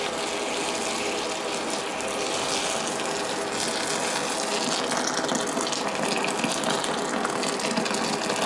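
Boiling water poured in a steady thin stream into a pot of large white beans, splashing onto the beans as the pot fills; it gets a little louder about halfway through.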